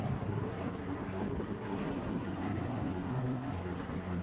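Concrete mixer truck driving along a city street: a steady low engine drone over road and traffic noise.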